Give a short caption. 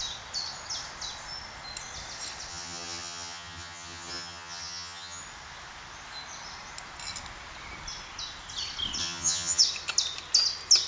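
Birds chirping over a steady outdoor background hiss.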